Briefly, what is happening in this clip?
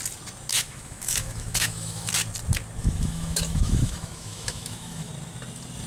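Light metal clicks and taps of hand tools working on a motorcycle carburetor, over a steady low hum.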